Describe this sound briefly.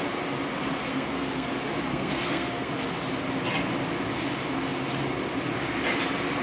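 Steady cabin noise of a vehicle on the move: an even engine drone and road rumble with a low hum, heard from inside.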